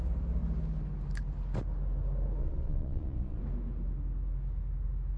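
Steady low rumble of road traffic, with a few sharp clicks in the first two seconds.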